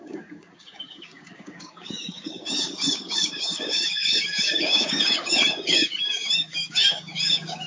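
Young macaque screaming: a fast string of short, shrill, arching squeals, several a second, starting about two seconds in and keeping on without a break.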